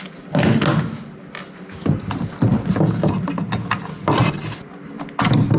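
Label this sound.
cordless screwdriver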